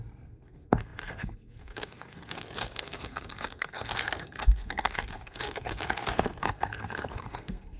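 A 2020 Topps Gypsy Queen baseball card pack wrapper being torn open and crinkled by hand, a dense run of crackling that starts about one and a half seconds in and stops near the end, after a few light clicks.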